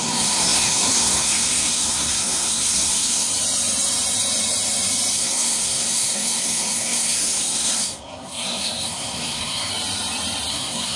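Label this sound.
air hiss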